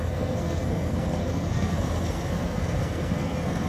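Kubota DC-105X rice combine harvester running steadily as it cuts standing rice, a continuous engine drone with a steady hum.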